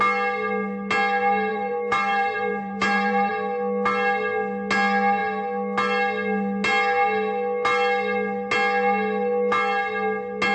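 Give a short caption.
A single bronze church bell cast in 1658, tuned to G♯3, swinging and ringing.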